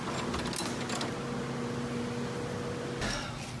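Clicks from a hotel room's keycard door lock and handle about a second in, over a faint steady hum.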